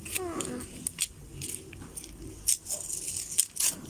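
Paper and plastic blind-bag wrapping crinkling as it is torn and unwrapped by hand, in irregular crackles.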